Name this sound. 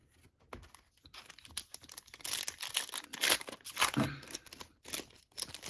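foil wrapper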